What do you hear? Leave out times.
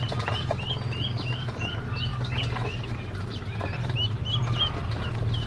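Several ducklings peeping continuously in quick runs of short, high calls, with light taps and scuffles from their bills and feet in a stainless steel bowl.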